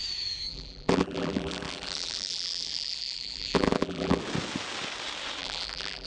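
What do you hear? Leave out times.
Brothers Pyrotechnics Godfather firework display kit firing.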